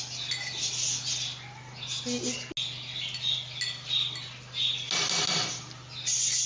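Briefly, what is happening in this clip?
Utensil and pan sounds at a nonstick frying pan of fish masala: intermittent scraping and clinking.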